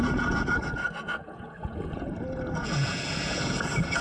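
Underwater sound of a scuba diver breathing through a regulator, in two noisy spells, the first stopping abruptly about one and a half seconds in. A single sharp knock near the end as a metal pole strikes the anchor.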